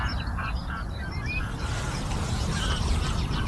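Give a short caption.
Geese honking and other waterfowl calling repeatedly over a steady low rumble of wind on the microphone.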